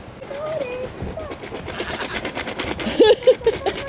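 Animal crackers being shaken to call goats: a rapid, crackly rattle from about halfway through, with a short voice-like call near the end.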